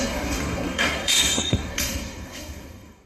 Soundscapes > Urban
A Glass Dropped Outdoors
Snippet from a field recording in Barcelona. Not perfect, but it makes for a funky loop I think.
bouncing, street, dropped, barcelona, shattered, broken, floor, dropping, breaking, fall, falling, glass, urban, shattering